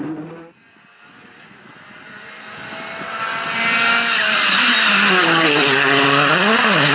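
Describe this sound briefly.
Hyundai i20 R5 rally car's 1.6-litre turbocharged engine at high revs, dropping in pitch at a gear change and fading as the car moves away.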